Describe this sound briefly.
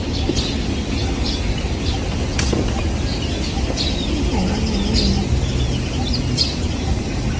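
A flock of scaly-breasted munias calling: many short, high chirps scattered throughout, overlapping one another, over a steady low background rumble.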